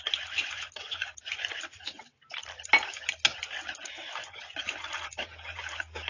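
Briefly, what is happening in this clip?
Wire whisk beating thin gram-flour (besan) batter in a bowl: rapid, continuous scraping and clicking of the wires against the bowl, breaking off briefly a couple of times.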